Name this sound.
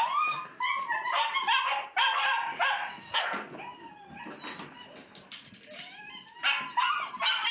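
puppies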